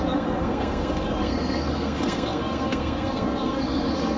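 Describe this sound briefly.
Small birds chirping in many short, scattered calls over a steady background hum.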